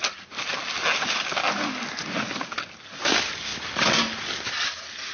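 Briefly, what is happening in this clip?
Plastic packaging crinkling and rustling as it is pulled off and handled, with a few sharp knocks of the stainless-steel stove parts.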